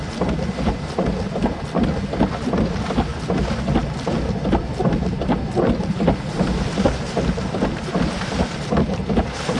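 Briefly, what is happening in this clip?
Gusty wind buffeting the microphone, with rain falling, in a steady, fluttering rush of noise.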